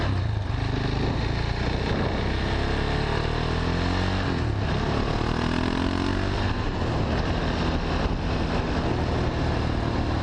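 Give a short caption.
KTM 690 Duke's single-cylinder engine running through an Akrapovic slip-on exhaust with the catalytic converter bypassed.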